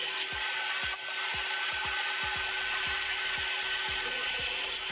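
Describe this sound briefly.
Bosch bench drill press running, its bit drilling into a beech board with a steady motor whine.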